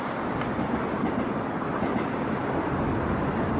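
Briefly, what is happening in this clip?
Sanyo 3000 series electric train running away after departing, with a steady rolling noise and a few faint knocks from the wheels.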